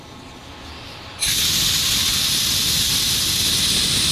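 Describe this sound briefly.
Pressurized air hissing loudly out of a Groen kettle's steam jacket as the 90 PSI test pressure is vented.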